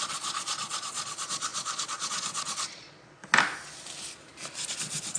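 A toothbrush scrubs quick back-and-forth strokes over a laptop circuit board's corroded flex-cable connector, wet with isopropyl alcohol, to brush off the corrosion. The scrubbing stops about three seconds in. A brief knock follows, then soft rustling of a paper tissue.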